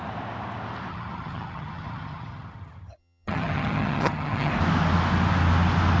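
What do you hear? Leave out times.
Steady rumble of road traffic or a running vehicle engine, with a low hum, and a couple of sharp knocks.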